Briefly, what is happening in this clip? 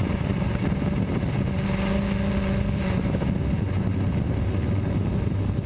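FPV quadcopter's electric motors and propellers whining steadily in flight, the pitch shifting a few times as the throttle changes, over rushing wind noise.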